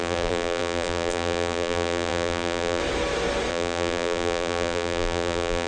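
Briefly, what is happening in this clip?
Steady background hum and hiss, like a fan or air conditioner.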